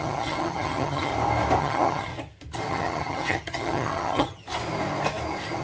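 Electric blender motor running, pureeing a thick tuna sauce, cut off briefly twice in short pulses.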